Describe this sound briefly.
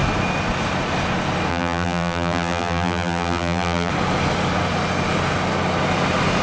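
Case IH Puma tractors' diesel engines running steadily under load while pulling reversible ploughs, gradually getting louder.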